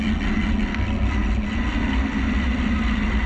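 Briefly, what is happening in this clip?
Engine of an off-road vehicle running.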